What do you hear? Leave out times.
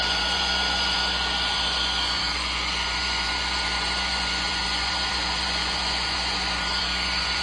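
Small handheld blow dryer running steadily: a constant rush of air with a thin, high whine over it.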